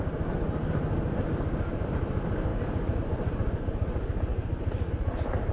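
Motorcycle engine running steadily while riding, with wind rushing over the microphone.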